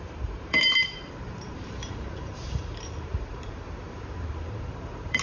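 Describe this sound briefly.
A metal fork scraping ice cubes out of a glass bowl and dropping them into a glass tumbler.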